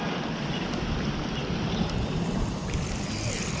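Steady rush of flowing creek water, with wind buffeting the microphone.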